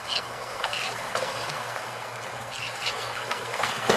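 Steady rush of water and wind from a motorboat moving through the sea, with a low engine hum underneath and a few short, high chirps scattered through.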